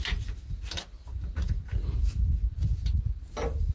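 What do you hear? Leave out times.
Irregular clicks, taps and rubbing as air brake lines and fittings are handled and reconnected on a truck's air valve, over a low rumble.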